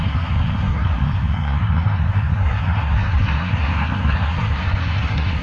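Steady drone of a John Deere S780 combine harvesting corn and a tractor pulling a grain cart, with wind rumbling on the microphone.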